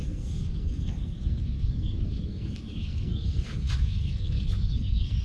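Wind rumbling on the microphone, with small birds chirping faintly and repeatedly in the background.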